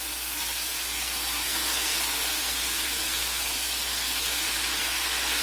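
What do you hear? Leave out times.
Marinated chicken drumsticks sizzling steadily as they shallow-fry in hot olive oil in a stainless steel wok, with a couple of faint clicks as more pieces are set in the pan.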